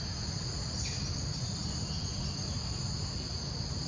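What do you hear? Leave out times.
Steady high-pitched drone of an insect chorus.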